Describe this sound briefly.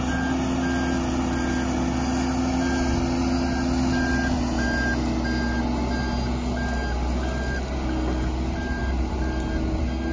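New Holland L175 skid steer's diesel engine running under load as it clears brush, the engine note shifting up and down.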